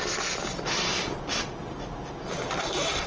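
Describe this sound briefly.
Close-miked eating.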